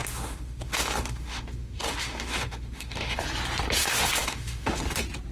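Soft crinkling and rustling of clear plastic zipper pouches being handled in a ring binder, with scattered light clicks; the rustling is busiest about three and a half seconds in.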